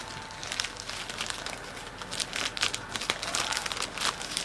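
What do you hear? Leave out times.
Clear plastic bag of ground coffee being handled.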